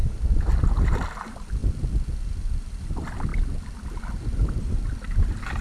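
A hooked fish splashing at the water's surface several times as it is drawn into a landing net, over steady wind rumble on the microphone.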